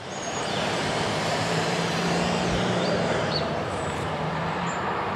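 Steady city street traffic, a low engine hum under a hiss, fading in at the start, with a few faint high bird chirps scattered through it.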